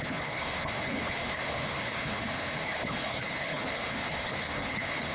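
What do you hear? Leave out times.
Maytag Commercial Technology front-load washer (MHW5630HW) running its wash cycle, the drum tumbling a load of plushies.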